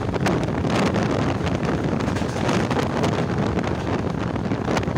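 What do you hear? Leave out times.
Passenger train running at speed, heard from outside the coach: wind buffeting the microphone over the steady rumble of the wheels on the track, with frequent short clicks.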